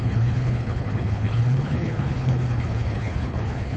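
Parade vehicles passing slowly at close range, their engines making a steady low drone.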